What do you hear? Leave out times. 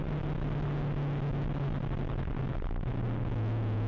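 Race car engine running hard at high revs, heard from inside the stripped cabin through a badly distorted, clipped onboard microphone.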